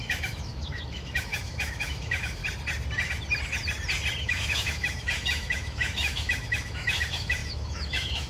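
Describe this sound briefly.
Birds chirping and calling.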